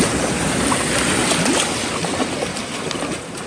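Sea waves washing on the shore as a steady rushing noise, with some wind on the microphone, easing slightly near the end.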